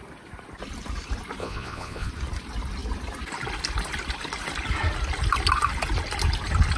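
Water trickling in a shallow spring as a bottle is held under the surface to fill. It grows louder partway through, with a brief gurgle of escaping air about five and a half seconds in.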